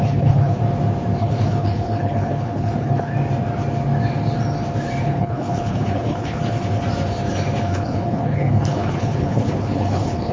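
Graphite pencil shading on paper, faint scratchy strokes, over a steady low hum with a constant thin whine.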